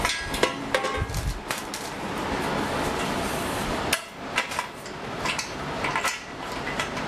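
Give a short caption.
Metal tools and aluminium fence rails being handled and set down on a table saw, clanking and clinking with many sharp knocks.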